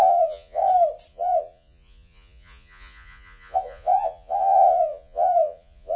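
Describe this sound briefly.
Spotted dove cooing: two matching phrases of five low coos each, the third coo of each phrase drawn out longer than the rest.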